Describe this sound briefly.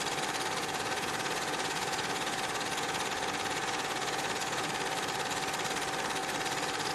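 Film projector running: a steady mechanical whirr with a faint constant whine.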